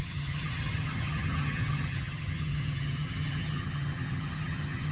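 Steady low hum of a G200 hexacopter crop-spraying drone's rotors as it flies a spray pass, with an even hiss underneath.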